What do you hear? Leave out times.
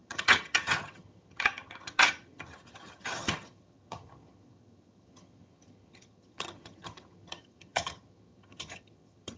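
Board game components being handled and set into a 3D-printed plastic box insert: irregular clicks, taps and short rustles, in clusters with brief pauses.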